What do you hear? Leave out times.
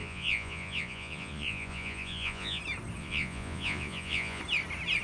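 A flock of broiler chicks peeping: a dense, continuous stream of short high chirps, over a low steady hum.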